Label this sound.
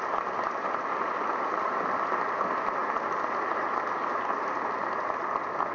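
applause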